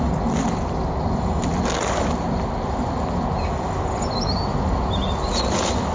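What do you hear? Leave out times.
Hands sifting through loose compost on a plastic tarp.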